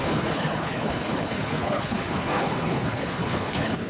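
City street traffic noise: a steady wash of road noise from passing cars.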